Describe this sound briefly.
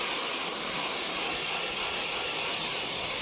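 Cordless drill driving an ice auger through the ice.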